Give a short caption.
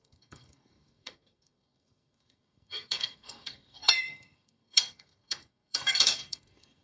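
Metal fork and spoon scraping and clinking against a ceramic plate while mixing a wet garlic and spice paste.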